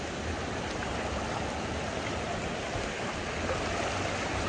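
Steady rush of floodwater flowing through a street after a heavy downpour, with a low rumble underneath.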